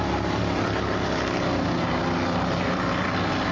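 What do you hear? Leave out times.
A pack of Ford Crown Victoria dirt-track race cars at racing speed, several 4.6-litre V8 engines running at once, loud and continuous. Engine pitch rises and falls over and over as the cars come past and go through the turns.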